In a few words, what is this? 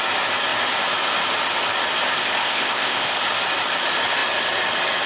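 jet engine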